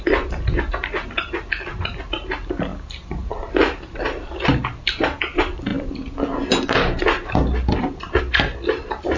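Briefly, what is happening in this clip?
Close-miked chewing, and the crackle and snap of cooked shrimp shells being peeled off by hand, in many short irregular clicks.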